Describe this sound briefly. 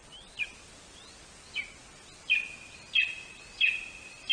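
Lesser spotted eagle calling.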